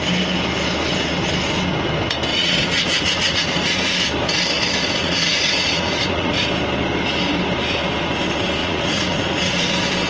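Wood lathe spinning a wooden spindle while a hand chisel cuts it: a continuous scraping hiss of the cut over a steady low hum. The cut is heaviest from about two to four and a half seconds in.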